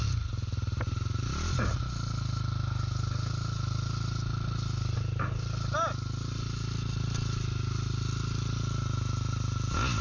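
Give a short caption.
KTM dirt bike engine idling steadily.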